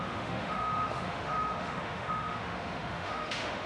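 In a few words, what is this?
backup alarm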